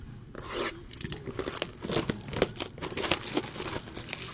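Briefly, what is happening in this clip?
Plastic shrink-wrap being torn and crinkled off a sealed trading card box.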